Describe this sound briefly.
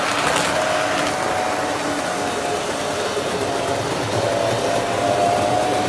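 Model train running on its layout track.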